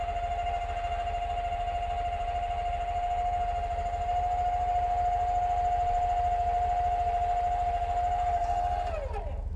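Electric trailer tongue jack motor running with a steady whine, lowering the travel trailer's nose onto the hitch ball. It gets a little louder about halfway through, then winds down near the end, its pitch falling as it stops.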